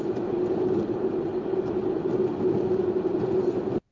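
Steady background noise with a low hum from an open phone microphone on a voice chat, cutting off suddenly at the end.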